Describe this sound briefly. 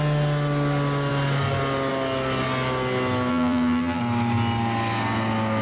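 140cc two-stroke motorcycle engine with a racing exhaust, run at high revs on a chassis dyno. The pitch sags slowly.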